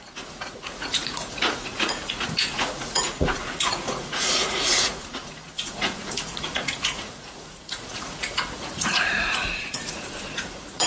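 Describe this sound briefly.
Metal chopsticks clicking and scraping against ceramic bowls while mixing sauced noodles, in irregular strokes.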